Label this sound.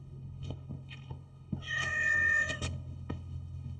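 cat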